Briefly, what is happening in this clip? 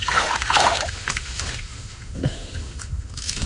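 Canal water splashing and sloshing as people wade and grope with their hands for fish in holes in the bank, in several irregular bursts.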